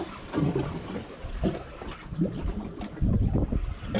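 Wind buffeting the microphone in irregular gusts, with water slapping against the boat's hull.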